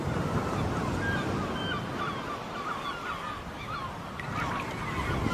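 Ocean surf washing steadily, with birds calling over it in many short, wavering cries.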